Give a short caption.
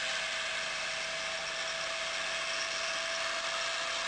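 Motor carriage's engine running as the vehicle drives past and away.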